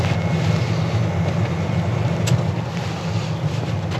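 Jeep J20's 5.9-litre V8 engine running steadily under way, with road noise from the moving truck.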